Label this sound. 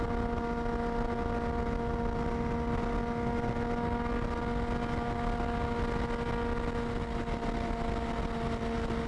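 motorcycle engine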